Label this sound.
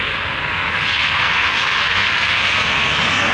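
vehicle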